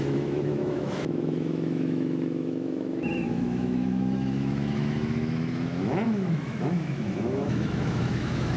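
Motorcycle engines running as sportbikes ride slowly down the pit lane past the camera, a steady engine drone that shifts in pitch as one bike follows another. About five and a half seconds in there are a few quick revs that rise and fall.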